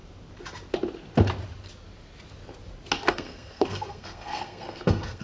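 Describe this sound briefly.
Irregular knocks and rustles of boots being handled on bare wooden floorboards as a man moves about at the foot of a bed.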